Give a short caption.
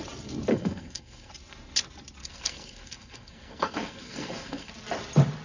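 A chain and studded leather gear jangling and rattling in scattered bursts, with a handful of louder knocks spread through.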